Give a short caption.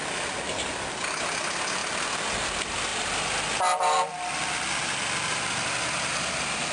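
Mercedes-Benz Atego box truck's diesel engine running as it drives past at close range.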